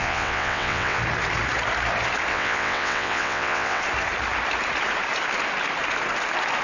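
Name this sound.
audience applause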